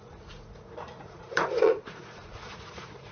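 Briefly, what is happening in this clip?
A kitchen tap shuts off with a click.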